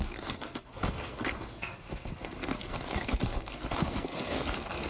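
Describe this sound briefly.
Hands rummaging through a packed cardboard box of odds and ends: plastic bags crinkling and rustling while items shuffle and knock together in short, irregular clicks and bumps.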